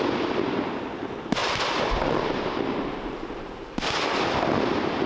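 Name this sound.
fireworks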